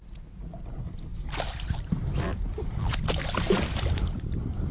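Large rainbow trout thrashing and splashing at the surface against a kayak's hull while being grabbed by hand. The splashing starts about one and a half seconds in and goes on as a run of irregular slaps and sprays of water.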